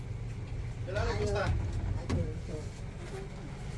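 A steady low hum throughout, with one short spoken word about a second in and a single sharp click a little past the middle.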